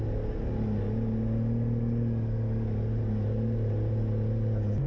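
Toyota 4x4's engine heard from inside the cab while driving off-road, running at a steady pitch, then its note steps up abruptly near the end.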